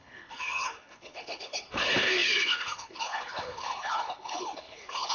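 A baby laughing in short high-pitched bursts, the loudest about two seconds in, followed by a run of shorter vocal sounds.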